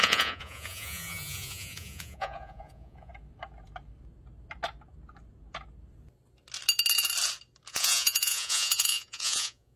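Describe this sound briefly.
Many marbles clattering and rolling down a wooden wavy-groove marble-run track and dropping into a plastic toy truck's bin. The clatter comes in several bursts with short pauses between them.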